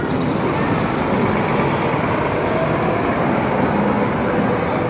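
Road traffic on a city street: a steady rush of passing vehicles, swelling slightly through the middle.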